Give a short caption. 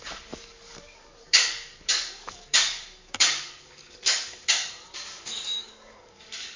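Leaves and twigs brushing and rustling against a phone held in among the branches of a leafy shrub. It comes as a run of sharp swishes.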